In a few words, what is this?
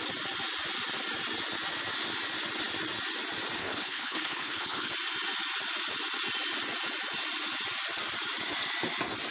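circular saw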